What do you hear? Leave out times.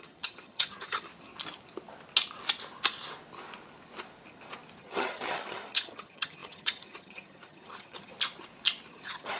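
Close-miked eating: wet lip smacks, sucking and chewing as meat is sucked off tilapia bones by hand. Sharp smacking clicks come all through.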